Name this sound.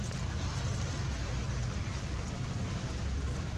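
background noise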